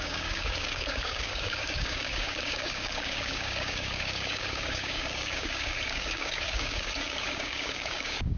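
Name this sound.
stream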